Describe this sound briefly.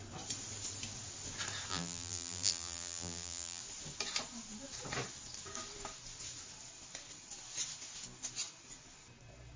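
Kue bikang batter sizzling in a multi-cavity cake pan, with a few sharp clicks and scrapes of a metal fork and spatula against the pan as the cakes are checked and lifted out.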